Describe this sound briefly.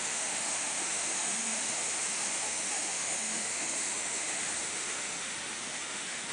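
Small mountain-river waterfall pouring over rock into a pool, a steady rushing and splashing of water.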